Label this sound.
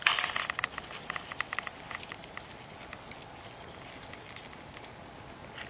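rustling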